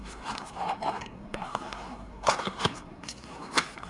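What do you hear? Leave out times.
Cardboard packaging being handled: rustling and scraping of the cardboard box and its insert, with a few sharp taps as the plastic diagnostic interface is set into its tray.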